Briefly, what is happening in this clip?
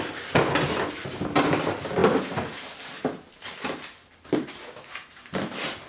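Cardboard box flaps and white foam packing inserts being handled as a DVR is unpacked: irregular rustling, scraping and knocking.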